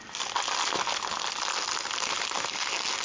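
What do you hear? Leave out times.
Plastic poly mailer envelope crinkling and tearing as hands pull it open, its bubble-wrap lining rustling.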